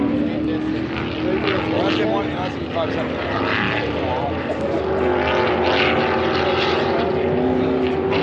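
Off-road race car engines running on the course at high revs, a steady drone that holds its pitch for a few seconds at a time and shifts slightly between held notes.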